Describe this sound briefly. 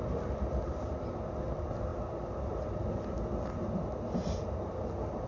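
Calgary CTrain light-rail car running along the track, a steady rumble of wheels and motors heard from inside the car.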